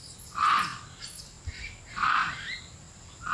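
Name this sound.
monkey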